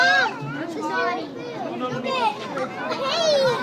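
Several children's voices chattering and calling out over one another, with no single clear speaker.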